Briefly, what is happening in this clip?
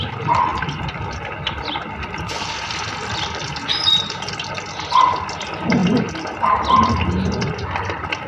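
Nethili (anchovies) deep-frying in hot oil in an aluminium kadai: a steady crackling sizzle.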